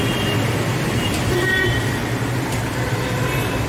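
Road traffic on a busy street below: vehicle engines running with a steady hum, and a short horn beep about one and a half seconds in. The traffic sound drops near the end.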